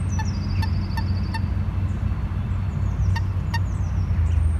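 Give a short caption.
Wild birds calling and singing: many short, high pips and chirps.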